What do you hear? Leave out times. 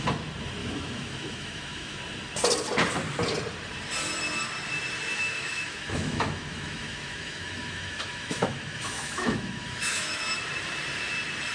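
Stromab CT-600 cross-cut saw line running: boards clatter and knock along the conveyors and through the saw, with short bursts of compressed-air hiss and a steady thin whine over a machine hum.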